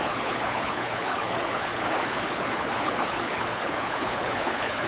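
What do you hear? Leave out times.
Steady rushing of water flowing and splashing over rocks into a pool, with no breaks.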